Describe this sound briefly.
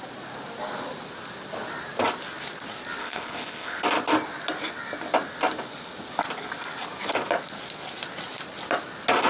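Chicken pieces sizzling as they are stir-fried in a non-stick frying pan.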